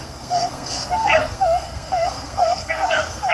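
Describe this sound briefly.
Hunting beagles giving tongue.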